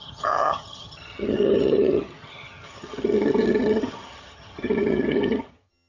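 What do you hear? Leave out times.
Golden takin calling: four short, sharp calls in quick succession.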